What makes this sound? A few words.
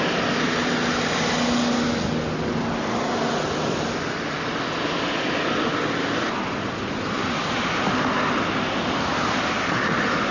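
road traffic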